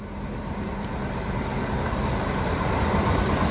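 Bus engine idling: a steady low hum under a noisy rush, growing steadily louder.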